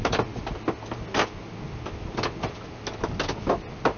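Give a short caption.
Pneumatic nail gun firing into pine boards, a dozen or so sharp shots at uneven intervals, over a steady low rumble.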